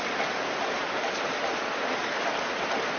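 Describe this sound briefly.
Rainstorm rain falling steadily onto open water, an even hiss dotted with the ticks of single drops.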